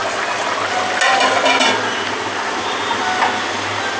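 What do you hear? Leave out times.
Chicken curry simmering in an aluminium kadai.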